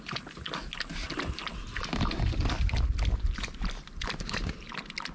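A chihuahua lapping water from a plastic paddling pool: a quick, uneven run of small wet clicks, with a low rumble about halfway through.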